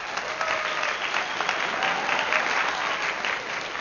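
Crowd applauding: a loud, dense, steady clatter of many hands clapping.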